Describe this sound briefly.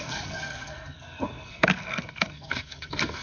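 Water poured from a bowl, splashing and trickling over plastic toy dump trucks and wet concrete.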